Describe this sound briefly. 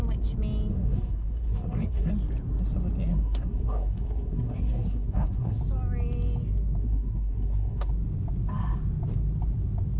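Steady low rumble of road and engine noise inside a moving car's cabin, with indistinct voices talking now and then over it.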